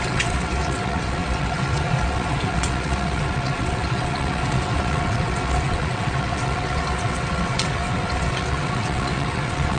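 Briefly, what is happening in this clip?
Egg frying in hot oil in a small nonstick pan: a steady sizzle with scattered crackles and pops, and a steady hum underneath.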